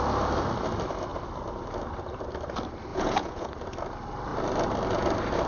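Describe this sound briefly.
Suzuki AN150 scooter's 150cc single-cylinder four-stroke engine running at speed on the move, under a heavy rush of wind on the microphone. The sound swells and eases several times as the scooter accelerates and backs off.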